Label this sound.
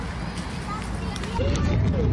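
microphone rumble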